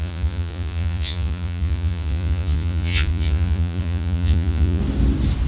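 Scissors snipping through strands of wig hair at the hairline: a few short, sharp snips spaced out, with two close together around the middle.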